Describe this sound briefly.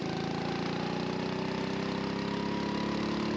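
Racing kart engine accelerating hard.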